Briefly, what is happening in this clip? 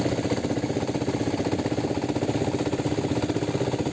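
A jukung outrigger boat's engine running loud and steady while the boat is underway.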